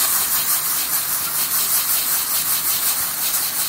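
Granulated sugar trickling through a plastic funnel into a glass bottle: a faint, steady hiss.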